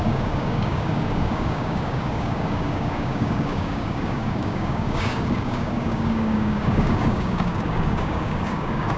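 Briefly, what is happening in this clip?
Inside a city bus at highway speed: a steady run of diesel engine and tyre noise.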